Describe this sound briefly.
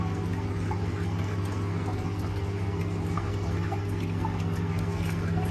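Steady low hum with faint, scattered drips and trickling water throughout.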